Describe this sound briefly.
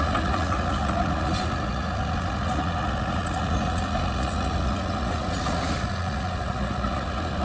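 Heavy diesel engines of earthmoving machinery (a bulldozer and dump trucks) running steadily, with a few short clicks or knocks scattered through.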